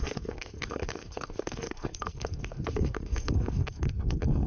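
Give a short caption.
Dry grass stalks and weeds scraping and crackling against a dog's chest-mounted GoPro as the dog runs through them, with the thumps of its footfalls. A dense, irregular run of sharp scratches and clicks.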